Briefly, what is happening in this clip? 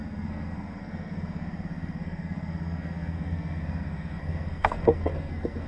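Firecracker packed into an apple going off: a few small crackles.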